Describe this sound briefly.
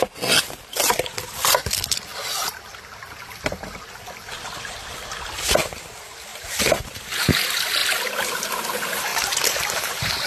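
A small stream running steadily beside a wood fire, under the close sounds of food being handled.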